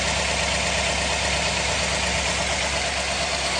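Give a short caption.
Ford 312 cubic-inch Y-block V8 of a 1957 Thunderbird idling steadily and evenly.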